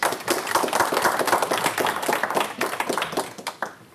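Audience applauding at the end of a talk: a burst of hand clapping that starts right away, is fullest in the middle, and thins to a few scattered claps near the end.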